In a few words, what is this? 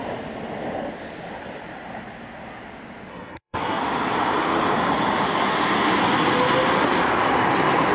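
train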